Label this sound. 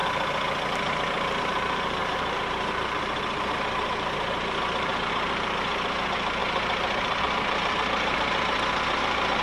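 wheel loader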